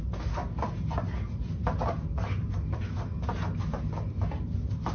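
Soft shuffling and scattered light taps of a German Shepherd and its barefoot handler moving about on interlocking foam floor mats, over a steady low hum.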